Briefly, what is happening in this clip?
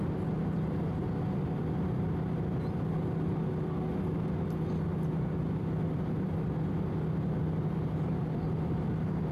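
Steady cabin noise of an Airbus A319 in flight, heard from a window seat over the wing: a constant low drone from the turbofan engines with airflow hiss, unchanging throughout.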